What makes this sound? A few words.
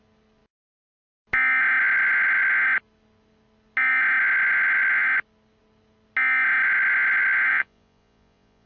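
emergency alert tone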